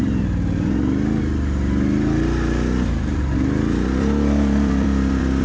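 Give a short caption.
Can-Am ATV engine running under way, its pitch dipping and climbing back again and again as the throttle is eased and opened.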